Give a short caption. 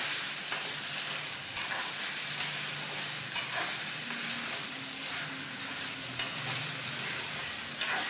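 Chicken pieces with onions and green chillies sizzling in a hot kadai while a steel ladle stirs and scrapes them.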